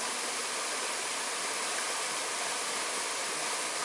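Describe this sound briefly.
Stream water rushing steadily over rocks in a small cascade.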